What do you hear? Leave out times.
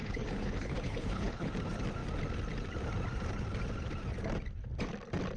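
Traxxas Stampede RC monster truck driving over loose gravel, heard from a camera on the truck: a steady crunching rattle of tyres and stones, with the electric motor's whine wavering in pitch underneath.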